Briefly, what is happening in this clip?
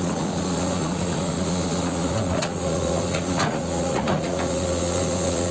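Huina 1594 RC excavator's electric drive motors whining as it crawls on its tracks. The whine rises and falls in strength as the tracks start and stop, over a steady hum, with scattered clicks and clatter from the gears and track links.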